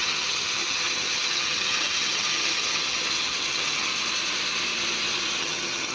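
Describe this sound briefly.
Tractor diesel engine running steadily, driving a tractor-mounted clay mixer as it churns and extrudes clay.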